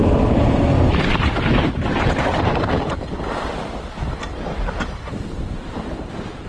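A snowcat's engine runs steadily as it drives away, fading out about a second in. Then skis scrape and hiss over crusty, tracked snow, with wind buffeting the microphone.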